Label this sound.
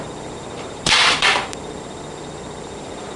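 impact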